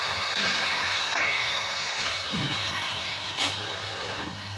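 Chicken, onions and tomato sizzling in an aluminium kadai while being stirred with a spatula, with a few sharp clinks of utensil on metal; the loudest clink comes about three and a half seconds in as a glass lid is brought over the pan.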